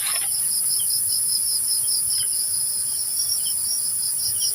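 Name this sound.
cricket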